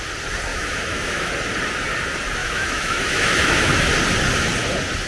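Sea surf washing onto the beach, swelling about three and a half seconds in, with wind rumbling on the microphone.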